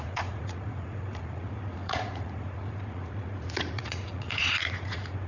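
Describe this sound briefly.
Hands handling a plastic popsicle-shaped mold and pink fluffy slime: scattered sharp clicks and taps from the mold being handled and opened.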